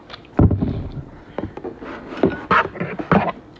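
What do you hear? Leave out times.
Close-miked eating and drinking sounds.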